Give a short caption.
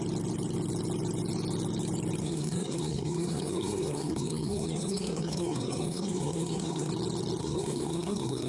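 Miniature model V-engine running steadily at an even speed.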